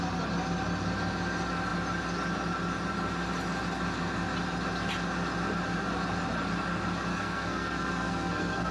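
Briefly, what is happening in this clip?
Steady mechanical drone of a fishing boat's engine and deck line hauler running.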